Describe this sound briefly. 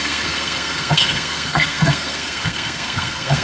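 Electric hand mixer running, its beaters whisking egg yolks in a bowl, with a steady whirr and several sharp knocks as the beaters hit the side of the bowl.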